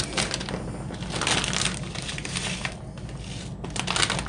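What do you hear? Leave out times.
A sheet of paper crinkling in several bursts as it is handled, with a steady low hum underneath.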